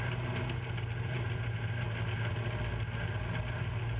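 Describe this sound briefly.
Motorcycle engine running at road speed.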